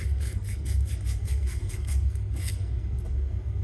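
Wire pipe-cleaning brush scrubbing the end of a copper pipe, rubbed back and forth at about five strokes a second, cleaning the copper bright before it is fluxed and soldered; the scrubbing stops about three quarters of the way through. A steady low hum runs underneath.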